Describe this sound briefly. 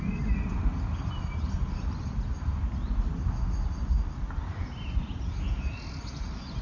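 Outdoor ambience with a low rumble and scattered faint bird calls, short chirps and little glides.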